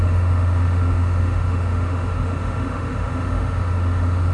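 Steady low electrical hum and fan noise, with a faint thin high-pitched whine, from a parked light aircraft's powered-up cockpit avionics.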